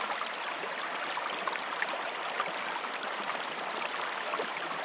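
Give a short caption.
A creek running over rocks: a steady, even rush of water with no deep rumble.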